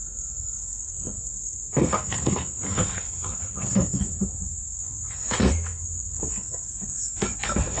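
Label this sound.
cordless drill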